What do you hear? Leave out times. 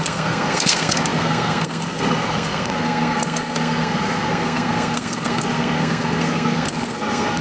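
A low, steady machine hum, with scattered light clicks and scrapes from piping cream and spooning jam onto macaron shells with small plastic spoons.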